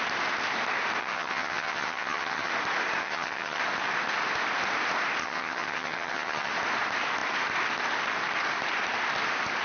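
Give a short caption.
Large audience applauding steadily in a hall.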